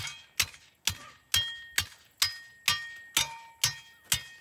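Steel hand tamper striking crushed rock over and over, about two blows a second, each with a short metallic ring. The gravel base is being compacted for a concrete pad.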